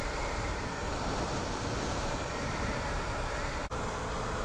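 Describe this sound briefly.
Honda Ruckus scooter engine running steadily while under way, with wind and road noise rushing underneath.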